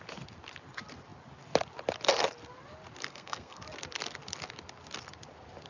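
Clicks and rustles from a handheld phone being moved while walking, with one short rustling burst a little after two seconds.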